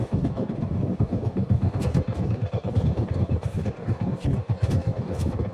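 Fishing boat's engine running steadily, with a few sharp clicks over it.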